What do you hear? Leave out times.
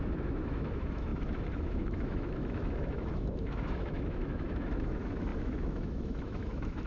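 Steady, unbroken rush of wind on the microphone mixed with the rumble of a mountain bike's knobby tyres rolling over dirt while riding.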